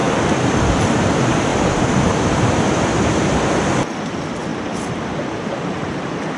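Rushing river rapids around a kayak: a steady hiss of fast, broken water. About two-thirds of the way through it drops suddenly to a quieter flow.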